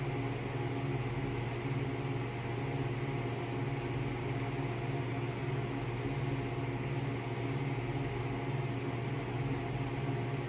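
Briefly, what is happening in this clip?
Steady, low machine hum that never changes.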